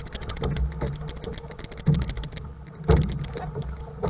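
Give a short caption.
Six-man outrigger racing canoe moving through open-ocean chop: steady rush and splash of water along the hull with wind buffeting the microphone, broken by irregular sharp knocks and slaps from the hull and paddles.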